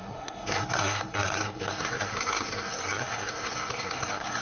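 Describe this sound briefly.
Arc welding a bead across a steel ring.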